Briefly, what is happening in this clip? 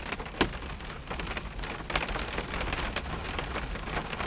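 Rain falling on a car, heard from inside the cabin: a steady patter with many single drops ticking sharply on the car's body.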